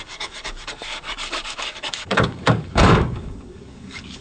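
Rapid scratchy rubbing and crinkling of vinyl livery and its backing paper being worked onto a car's plastic side skirt, then a few loud thumps about two and a half to three seconds in.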